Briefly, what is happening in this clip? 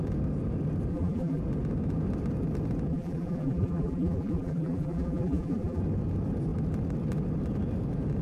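Steady, loud cabin rumble of an Airbus A320 moving along the ground with its engines running, with a faint steady whine above it.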